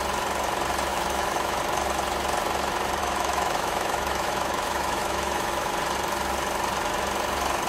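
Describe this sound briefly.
A small machine running steadily, with a fast mechanical clatter under a constant whir and hum.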